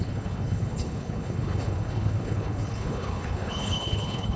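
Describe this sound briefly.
High, thin, squealing calls over a steady low outdoor rumble.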